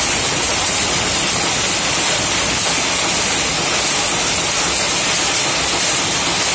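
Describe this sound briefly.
Several screw-making machines running at once, a loud, steady, dense metallic clatter with a hiss.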